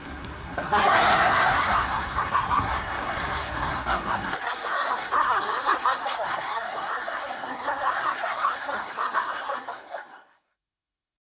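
Several people laughing, starting suddenly about a second in and fading out near the end.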